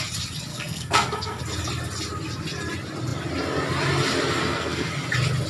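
Caged ringneck (Barbary) dove, a puter in breeding condition, giving its low courtship coo to call a female, over a steady low background hum.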